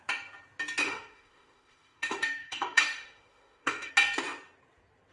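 Metal spoon stirring onions and freshly added tomatoes in an open pressure cooker, clanking against the pot in clusters of sharp strikes, each with a brief metallic ring.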